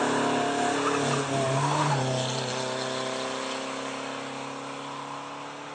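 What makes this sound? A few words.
rally car engine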